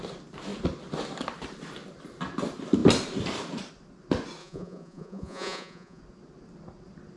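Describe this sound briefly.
Handling noises from camera gear being unpacked and fitted together: irregular rustling, light knocks and clicks.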